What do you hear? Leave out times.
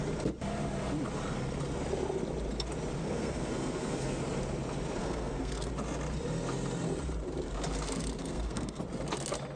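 Toyota 4x4's engine running steadily at low revs while off-roading.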